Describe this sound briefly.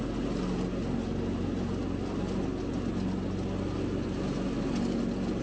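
Cub Cadet riding mower's engine running steadily at working speed while cutting pasture grass, with a low even drone that barely changes.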